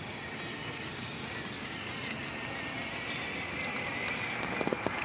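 Busy outdoor square ambience: a steady background wash with faint distant voices and a thin high whine, and a short cluster of knocks about four and a half seconds in.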